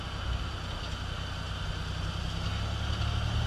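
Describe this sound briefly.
Lifted Toyota Tacoma pickup's engine running low and steady at crawling speed.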